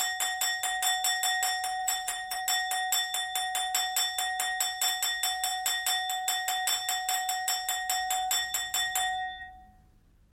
Sound effects > Other
Glass applause 20
applause, cling, clinging, FR-AV2, glass, individual, indoor, NT5, person, Rode, single, solo-crowd, stemware, Tascam, wine-glass, XY